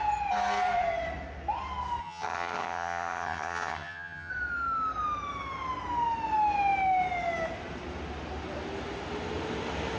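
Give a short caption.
Fire ladder truck running with warning devices.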